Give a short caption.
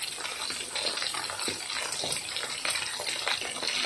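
Chicken wings shallow-frying in hot oil in a non-stick pan: a steady sizzle full of fine crackles and pops.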